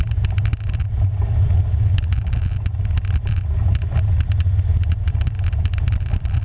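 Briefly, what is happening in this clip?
Polaris 570 ATV engine running steadily while the quad rides along a gravel trail, heard from a camera mounted on the machine: a loud, constant low rumble with many small ticks and rattles from gravel and the chassis.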